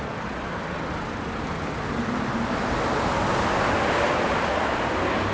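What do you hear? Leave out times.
Street traffic.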